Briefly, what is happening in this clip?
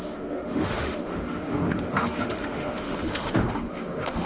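Ambient sound aboard a small fishing boat: water sloshing against the hull under a faint steady hum, with scattered small clicks and knocks from handling hook, rig and reel.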